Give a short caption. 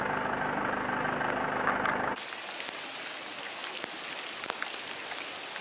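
Steady rain and floodwater noise on a flooded street, in several shots cut together.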